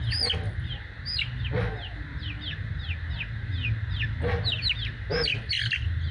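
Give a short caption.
24-day-old Bangkok gamefowl chicks peeping over and over.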